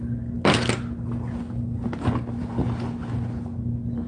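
Rummaging in a handbag: small objects and metal hardware clinking inside it, with one sharp clatter under a second in, then a few lighter clicks.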